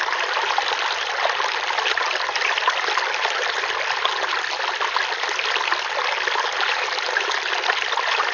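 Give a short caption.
Steady running water, an even trickling, stream-like noise without pauses.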